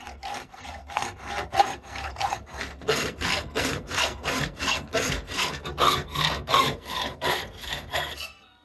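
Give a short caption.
Hand hacksaw cutting a metal bar clamped in a bench vise.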